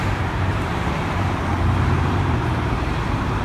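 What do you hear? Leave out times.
Road traffic: cars, police cars and a pickup truck driving past, engines running over tyre noise.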